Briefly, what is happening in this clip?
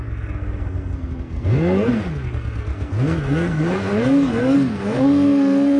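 Polaris Khaos 850 snowmobile's two-stroke 850 twin-cylinder engine revving in deep snow.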